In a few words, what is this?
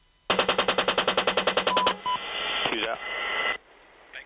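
cannon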